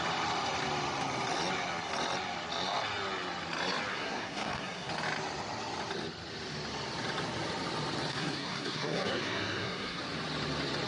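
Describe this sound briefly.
Tuned two-stroke Yamaha Jog scooter engine on a roller dyno.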